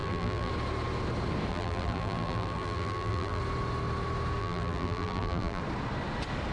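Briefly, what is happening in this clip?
Single-cylinder Honda GX270 four-stroke engine of a SODI RT10 kart running at racing speed.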